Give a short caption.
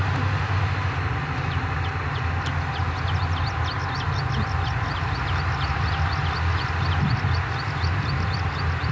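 Shantui DH17C2 bulldozer with its diesel engine running steadily, and a rhythmic run of short, high squeaks of the kind crawler tracks make while moving.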